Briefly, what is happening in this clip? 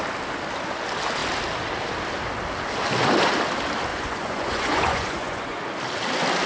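Ocean surf: waves breaking and washing up a beach, the rush of water swelling up several times.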